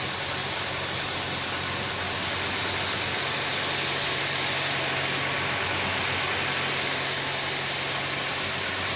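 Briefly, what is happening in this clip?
Sawmill bandsaw running and ripping a large mahogany log into a board: a steady loud mix of low motor hum and a high, hissing whine from the blade in the cut.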